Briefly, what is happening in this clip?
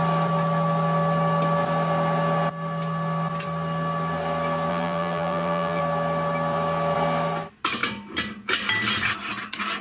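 Electric arc welding on steel.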